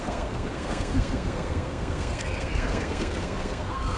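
Wind buffeting the microphone over the steady wash of sea surf at the beach, a constant low rumble and hiss.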